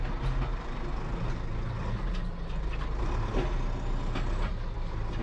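Zetor tractor's diesel engine running steadily under load as it hauls a loaded manure trailer out of mud, with scattered light clicks and rattles.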